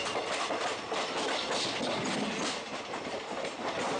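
Express train running, heard from on board: steel wheels clattering over rail joints and junction points, over a steady rumble of the moving coaches.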